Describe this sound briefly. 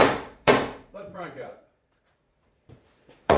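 Two sledgehammers taking turns to drive a long metal rod down through clamped, stacked timbers. A few lighter knocks come first.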